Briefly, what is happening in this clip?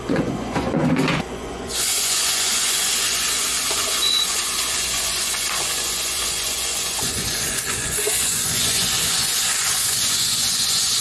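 A strip of pork frying in oil in a nonstick pan on an induction cooker.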